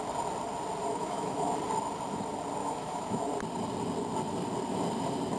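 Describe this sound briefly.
HO scale model coal train of hopper cars rolling steadily past, its small metal wheels running on the track with a continuous rolling rattle.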